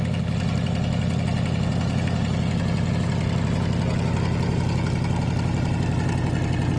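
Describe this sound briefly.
1981 Chevrolet K10 4x4 pickup's engine idling steadily, heard from the rear at the tailpipe.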